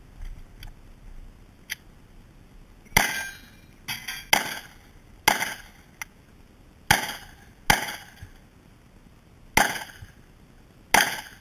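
Seven pistol shots from a Glock 17 9 mm, fired singly at uneven intervals of one to two seconds. The first comes about three seconds in.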